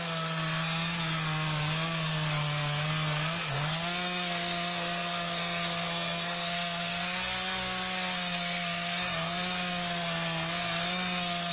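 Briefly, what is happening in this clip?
Two-stroke chainsaw running at high revs, cutting into a mahogany trunk.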